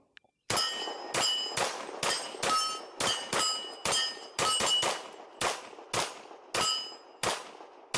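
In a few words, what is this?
pistol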